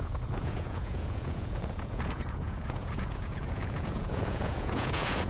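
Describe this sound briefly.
Wind buffeting the microphone of a camera on a moving BMW motorcycle, a loud, steady rushing rumble over the engine and road noise.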